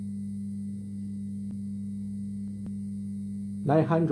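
Beckhoff stepper motor running at one revolution per second, giving a steady hum.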